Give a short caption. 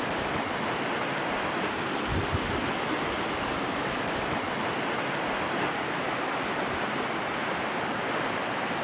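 River rapids rushing over a shallow rocky bed: a steady, loud rush of water.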